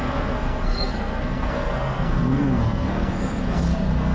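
Road traffic rumbling steadily, with a short tone that rises and falls about halfway through.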